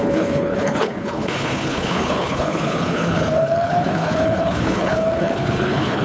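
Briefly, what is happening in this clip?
Translohr rubber-tyred tram running.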